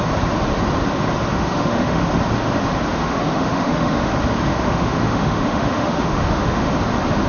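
Steady background noise: a constant hiss with a low rumble underneath, even throughout, with no distinct knocks or tones.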